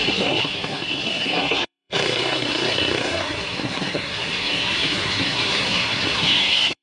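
Road traffic heard from a moving vehicle: engine and tyre noise in three short cuts, separated by brief silences. A steady pitched tone sounds about two and a half seconds in, and higher tones come near the start and near the end.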